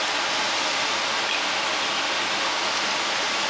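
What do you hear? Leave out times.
A steady hiss.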